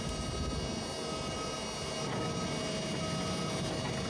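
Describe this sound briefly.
Cat 323F excavator's diesel engine and hydraulics running steadily with a constant whine as the grapple works a brush pile.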